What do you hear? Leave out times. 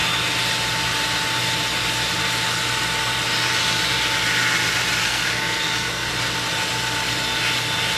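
Cordless drill/screwdriver spinning a rusty fan shaft clamped in its chuck while sandpaper is held against it, scouring off the rust: a steady motor whine with a rasping sanding hiss.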